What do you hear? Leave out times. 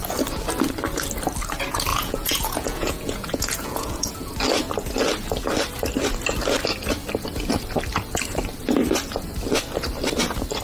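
Close-miked ASMR eating: irregular crunching and chewing of curried meat with a crispy fried topping.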